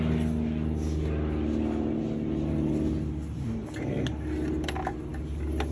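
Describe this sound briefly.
A nearby engine running steadily with a low hum.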